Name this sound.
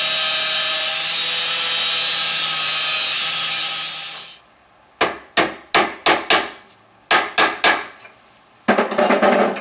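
angle grinder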